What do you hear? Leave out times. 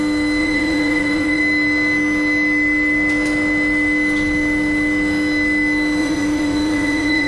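Billet induction heating furnace running.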